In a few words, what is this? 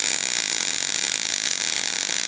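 welder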